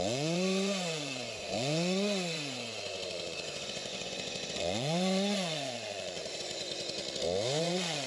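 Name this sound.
chainsaw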